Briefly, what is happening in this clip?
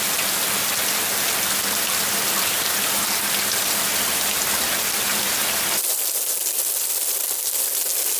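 Rain falling on floodwater and surfaces, a steady hiss.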